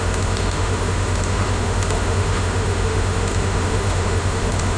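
Several light computer mouse clicks, scattered and a few in quick pairs, over a steady low electrical hum.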